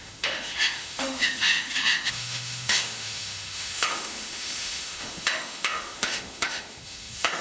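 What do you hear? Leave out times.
A slotted metal spatula scraping and stirring sea urchin roe on a hot steel flat-top griddle, the food sizzling under repeated scraping strokes that ring with a metallic edge.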